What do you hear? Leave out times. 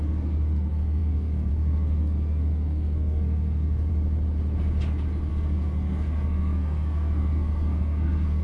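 Class 168 Turbostar diesel multiple unit at speed, heard from inside the passenger cabin: a steady low drone from the underfloor diesel engines and the running gear.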